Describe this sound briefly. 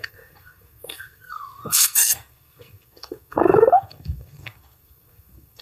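Five-week-old German Shorthaired Pointer puppies whining and whimpering in thin, wavering high cries.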